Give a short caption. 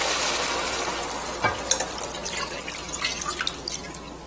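Chicken broth pouring from a glass measuring cup into a hot skillet of sautéed orzo and onion.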